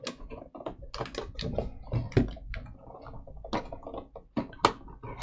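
Light, irregular taps and clicks of hands handling a cardboard trading-card box and lifting out its foam insert.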